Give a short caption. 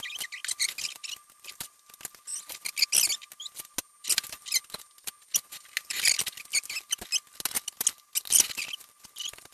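Dense, irregular clicks, crackles and rustles of hands handling masking tape and fitting blue panels onto an aluminium R2-D2 dome, over a faint steady tone.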